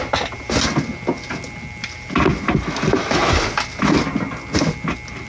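Small folded paper note being unfolded by hand: irregular crinkling and rustling, loudest about two and a half seconds in and again around four seconds.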